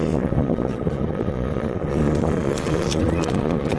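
Boosted electric skateboard rolling over parking-lot asphalt: a steady rumble of wheels on rough pavement, mixed with wind rushing over the microphone.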